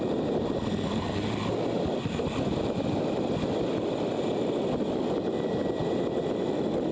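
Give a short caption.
Riding noise from a motorcycle at speed: steady wind rush over the mounted camera's microphone mixed with engine and road noise, unbroken throughout.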